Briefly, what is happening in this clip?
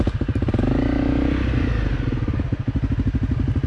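Dirt bike engine running at low, steady revs as the bike is ridden slowly over a rough, rocky trail, with occasional knocks and clatter.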